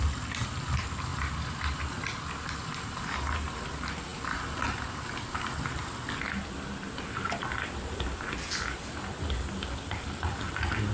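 H0-scale model train, a Piko ÖBB Rh 2016 Hercules diesel locomotive hauling passenger coaches, running on the track: a run of small irregular clicks from the wheels on the rails, over a faint low rumble.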